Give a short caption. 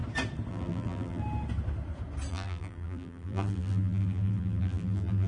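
Vehicle engine idling with a steady low hum.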